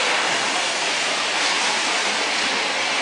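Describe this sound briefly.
Steady mechanical running noise of a packaging line: roller conveyors and carton-handling machines running, an even hum and hiss with no distinct strokes.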